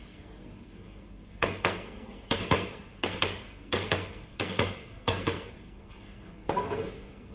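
A fluted metal bundt pan being knocked against a stainless steel worktable to loosen and turn out the baked cake: a dozen or so sharp knocks, often in pairs, over about four seconds, then one more knock near the end.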